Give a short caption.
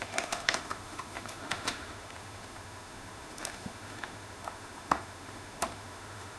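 Small, irregular plastic clicks and taps from multimeter probes and leads being handled and pressed onto the terminals of an electric shower's solenoid valve.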